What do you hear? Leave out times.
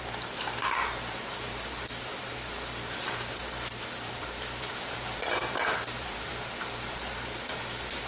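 Balls knocking against a metal muffin tin as a dog noses and pushes them around.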